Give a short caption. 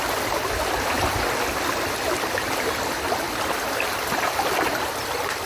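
Muddy stream water rushing and gurgling through a breach in a beaver dam, steady throughout.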